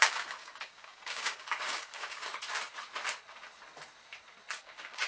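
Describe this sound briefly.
Crinkling and rustling of a field ration's flameless heater pouch being folded shut and handled. The sound is a string of irregular crackles.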